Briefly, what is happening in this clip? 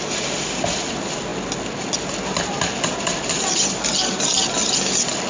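A utensil stirring chocolate ice cream mix in a stainless steel pot.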